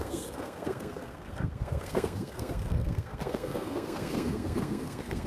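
Golden retriever splashing through shallow water, leaping and pawing so the water churns and sprays in a continuous run of splashes with irregular surges.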